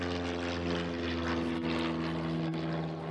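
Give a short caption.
Small single-engine propeller plane flying low overhead, its engine drone slowly dropping in pitch as it passes and moves away.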